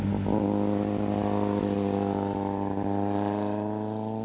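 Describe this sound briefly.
Motorcycle engines accelerating and easing off through bends, pitch rising and falling as the bikes pass, in a few separate passes.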